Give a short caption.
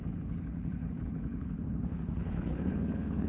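Can-Am Renegade ATV's V-twin engine running hard under load as the quad drives through snow.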